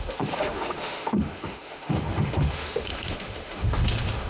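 Small fishing boat at sea: water moving against the hull with low rumbling, and scattered knocks and clicks of gear on board, the clicks coming thicker from about three seconds in.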